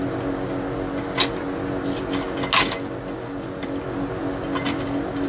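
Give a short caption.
Plastic parts of an Imarflex stand fan clicking and knocking as its pole and collar are fitted onto the base.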